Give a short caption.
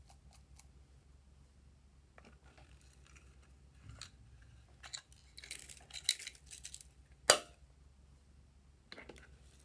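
Sequins and glitter poured from small containers into a hand and onto slime, making scattered rustling and light clicking. Two much louder sharp clicks stand out among them.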